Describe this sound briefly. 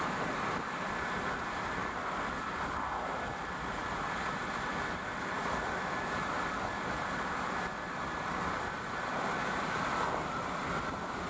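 Steady road and wind noise of a vehicle driving at highway speed, heard from inside the cabin.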